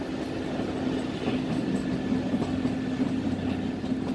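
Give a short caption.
Kalka–Shimla narrow-gauge toy train running, with steady rail and carriage noise.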